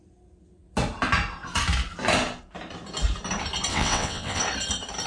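Metal clinking and scraping as the stainless steel cylinder of a LEM 5 lb vertical sausage stuffer is handled and seated in the stuffer's frame. It starts suddenly about a second in and goes on in a run of knocks and rattles.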